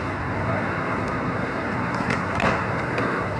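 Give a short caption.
Machine engine running steadily, with a few sharp knocks or cracks over it.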